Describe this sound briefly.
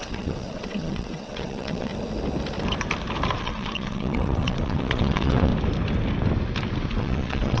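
Electric mountain bike riding along a rough dirt woodland trail: tyres rumbling over the ground, with scattered clicks and rattles from the bike, under steady wind noise on the microphone.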